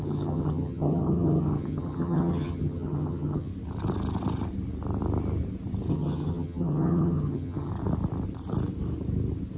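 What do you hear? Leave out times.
Grey long-haired cat purring steadily, the purr swelling and easing in an even rhythm.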